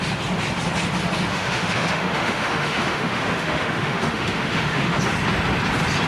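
Train of double-deck coaches behind a steam locomotive rolling past close by, wheels clattering over rail joints above a steady rumble. The sound cuts off abruptly near the end.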